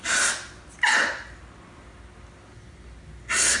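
A man crying: a shaky breath, then a sharp, loud sobbing gasp about a second in, and another in-breath near the end.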